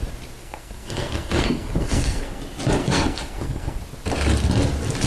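Box cutter slitting the packing tape along the top seam of a cardboard box, with short scratchy cuts and cardboard scraping, the loudest near the end.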